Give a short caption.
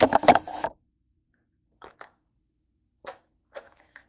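Irregular thunks, knocks and rustling as food items and containers are handled, taken from refrigerator shelves and set down on a desk.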